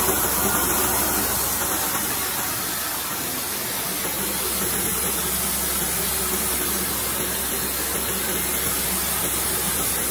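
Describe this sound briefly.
Single-phase combined rice mill (huller and whitener) running steadily, a low motor hum under an even rushing hiss of grain and air moving through the machine as paddy is hulled and the rice whitened.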